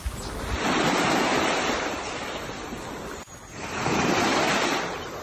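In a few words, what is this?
ocean waves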